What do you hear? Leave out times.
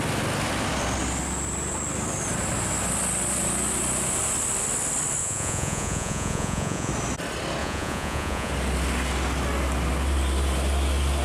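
Heavy diesel trucks passing on a highway, with engine rumble and tyre noise.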